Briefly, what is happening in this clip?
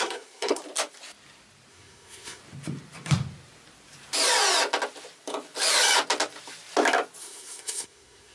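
Wooden boards being slid and rubbed across a workbench top by hand, in several scraping passes.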